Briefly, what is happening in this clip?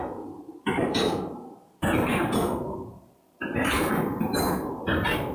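Computer keyboard typing, faint: about six short bursts of keystrokes with silences between them, as command lines are typed.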